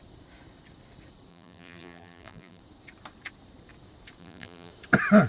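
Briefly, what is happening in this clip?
Metal spoons clicking and scraping against metal plates as rice is eaten, in scattered irregular clinks.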